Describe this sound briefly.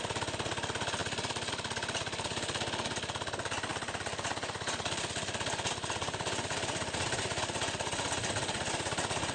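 A mini bike's small engine running as it rides a bumpy grass trail, heard from a helmet camera with rattling and wind noise.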